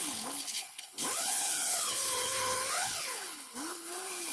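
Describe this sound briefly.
Pneumatic 90-degree die grinder running with a high whine over a hiss of air.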